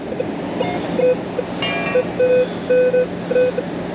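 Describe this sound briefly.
Minelab Equinox 900 metal detector sounding a run of short, low-pitched beeps as its coil sweeps back and forth over a dug hole: the low ferrous tone of a small piece of iron still in the ground.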